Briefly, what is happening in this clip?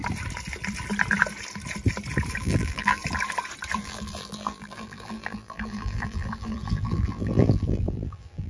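Shochu pouring from a glass bottle into a glass jar of ume plums, the stream splashing onto the fruit and the liquid as the jar fills.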